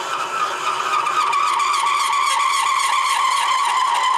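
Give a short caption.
South Bend lathe running while a cutoff (parting) tool plunges into a stress-proof steel bar turning between centers. The cut builds to a loud, harsh cutting sound with a ringing tone that slowly drops in pitch.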